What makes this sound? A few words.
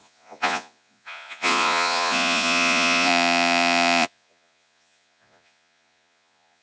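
coffee machine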